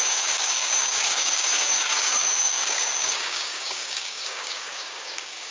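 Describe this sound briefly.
Jungle ambience.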